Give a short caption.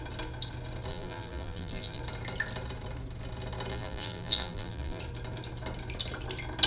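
A leaking sink: water dripping irregularly into the basin, faint, over a steady low hum.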